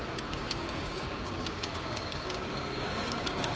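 Steady exhibition-hall background noise with a low murmur, broken by a scattered series of light, high clicks.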